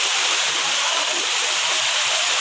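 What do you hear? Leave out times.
Small waterfall cascading over rock into a pool, a steady loud rush of falling water.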